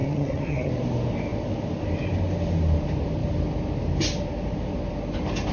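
Queensland Rail electric multiple unit heard from inside a carriage as it slows into a station: a steady low rumble of the running gear and motors, with a short burst of air hiss about four seconds in and a few light clicks near the end.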